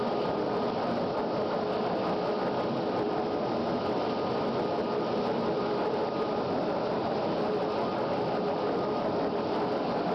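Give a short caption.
Vertical boring mill running as it turns a large-diameter metal ring: a loud, steady machine drone with a constant hum, unchanging throughout.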